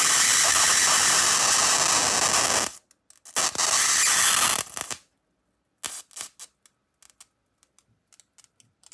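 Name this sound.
electric arc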